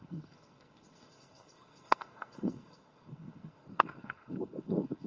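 Two sharp knocks about two seconds apart, followed near the end by a run of low, uneven scuffs like footsteps on asphalt, over a quiet open-air background.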